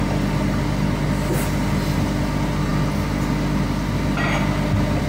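Panda portable spin dryer spinning a wet load at about 3,200 rpm: a steady motor-and-drum hum with several constant low tones.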